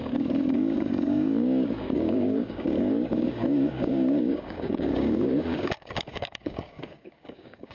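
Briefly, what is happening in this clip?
KTM 300 two-stroke dirt bike engine revving hard under load on a rocky climb, its pitch rising and falling with the throttle.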